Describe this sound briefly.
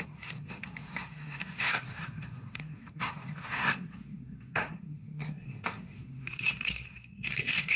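Sticks of dustless colour chalk clicking and clattering as they are handled and set down on a wooden board. Irregular sharp clicks are mixed with a few longer stretches of scraping and cardboard rustling from the chalk box.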